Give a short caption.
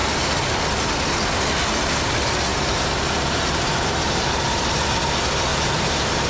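Massey Ferguson 86 combine harvester running under load while cutting grain, heard from inside its cab as a loud, steady mechanical din with a constant hum.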